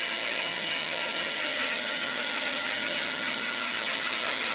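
Several radio-controlled racing boats running at speed around a course, their small high-revving engines overlapping in a steady high-pitched whine.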